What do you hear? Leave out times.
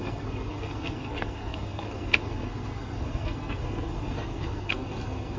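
A person eating rice by hand: soft chewing and small mouth clicks.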